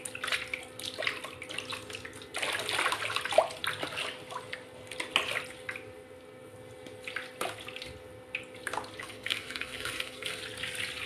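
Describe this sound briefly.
Hands squeezing and crumbling lumps of soft mud in a plastic tub of water: irregular splashing, sloshing and dripping.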